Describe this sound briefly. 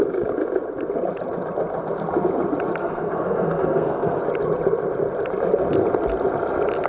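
Steady rushing water noise heard underwater, with a faint steady hum and scattered faint clicks.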